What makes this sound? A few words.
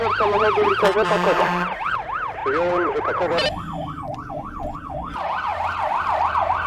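siren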